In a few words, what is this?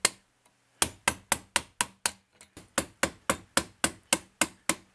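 mallet and chisel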